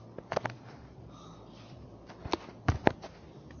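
A few short knocks and scuffs close to the microphone, from the person filming moving about: a pair about half a second in and a few more near the three-second mark, over a faint low hum.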